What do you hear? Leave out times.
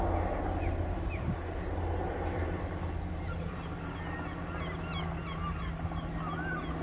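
Search-and-rescue helicopter flying at a distance.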